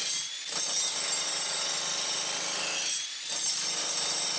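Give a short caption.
Jackhammer chiselling into a basement concrete floor, hammering in long runs broken by short pauses.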